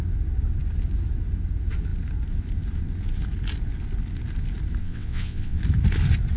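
Wind buffeting the microphone as a low, uneven rumble, with a few short crunches of footsteps on gravel in the second half.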